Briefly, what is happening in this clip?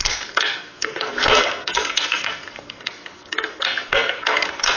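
Metal wrench clicking and clinking against an outboard carburetor's mounting nut in bursts of short strokes, with brief pauses between, as the nut is snugged down.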